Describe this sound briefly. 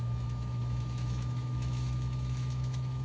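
Cabin sound of a Bombardier CRJ-700's rear-mounted turbofan engines running.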